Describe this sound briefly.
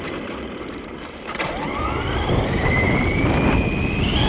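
Traxxas RC truck driving on asphalt, heard from on board. Its motor and gears give a whine that rises in pitch again and again as it speeds up, over a constant rumble of tyres on the road and wind.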